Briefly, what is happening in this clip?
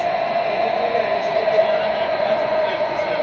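Delhi Metro Magenta Line train running between stations, heard from inside the car.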